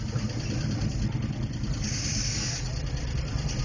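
Big-block V8 engine of a donk idling steadily, with a short hiss about two seconds in.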